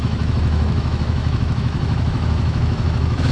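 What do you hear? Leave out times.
Royal Enfield Himalayan 450's single-cylinder engine idling steadily.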